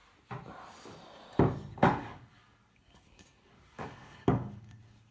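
Five sharp knocks and clunks of metal air-rifle parts being handled against a wooden tabletop, the two loudest close together a little under two seconds in.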